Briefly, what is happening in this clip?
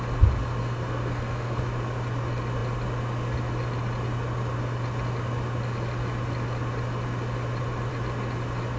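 Steady low background hum.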